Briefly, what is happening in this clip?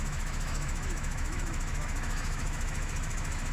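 Crane truck's diesel engine running steadily.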